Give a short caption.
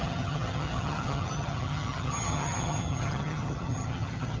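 Full-size school bus driving past with its engine running steadily.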